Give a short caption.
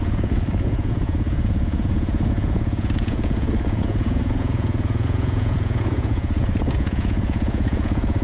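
Enduro motorcycle engine running under way on a dirt trail, its note rising and falling with the throttle, over a constant low rumble of wind and vibration on the onboard microphone.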